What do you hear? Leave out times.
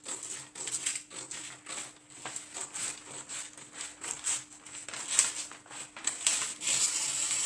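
Pattern paper rustling and crunching as it is handled and cut with scissors, in irregular bursts.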